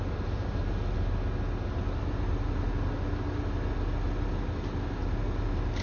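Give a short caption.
Steady low mechanical drone with a faint steady hum over it, and a few faint clicks of a screwdriver working between the strands of a steel wire rope being spliced.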